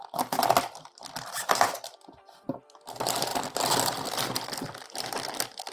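Plastic fish-shipping bags crinkling and rustling in irregular bursts as they are handled and opened inside a polystyrene shipping box.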